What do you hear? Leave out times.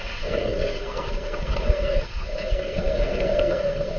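Muffled underwater sound picked up by a camera held below the surface: a steady low rumble of moving water.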